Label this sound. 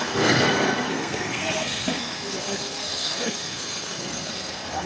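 construction site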